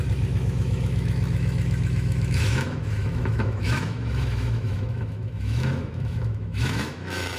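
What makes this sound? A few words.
truck exhaust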